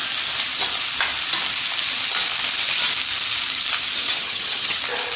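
Sun-dried brinjal pieces, sliced onion and green chillies sizzling in hot oil in a metal kadai, stirred with a metal slotted spoon that scrapes and knocks against the pan again and again. A sharp knock comes right at the start.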